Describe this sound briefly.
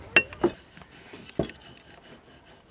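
Wooden rolling pin rolling out dough on a round board.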